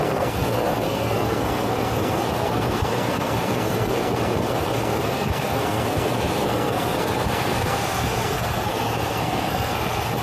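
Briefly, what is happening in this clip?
Steady drive noise inside a vehicle cruising along a highway: a constant low engine hum under tyre and wind rush.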